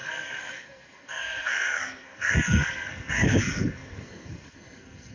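A crow cawing four times in quick succession, each caw harsh and under a second long. Low rumbling thumps come in under the third and fourth caws.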